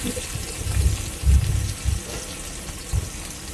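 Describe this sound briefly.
Chopped onions sizzling faintly in hot oil in a steel kadhai, a steady hiss.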